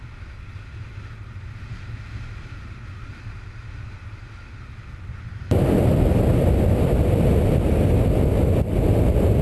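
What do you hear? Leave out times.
Wind rushing over the camera microphone in paraglider flight, a loud low rumble.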